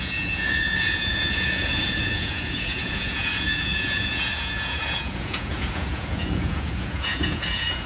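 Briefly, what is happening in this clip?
Freight train of tank cars and hopper cars rolling past, wheels rumbling steadily on the rails.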